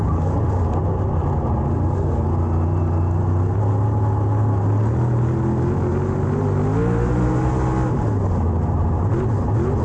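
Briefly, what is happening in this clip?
Dirt late model race car's V8 engine heard from inside the cockpit at racing speed.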